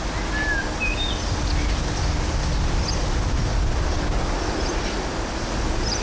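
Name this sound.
diesel locomotive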